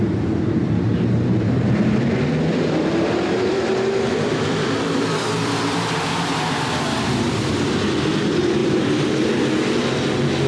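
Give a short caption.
A pack of dirt-track stock cars racing at full throttle, their engines revving, rising and falling in pitch as the field runs through the turns and down the straights.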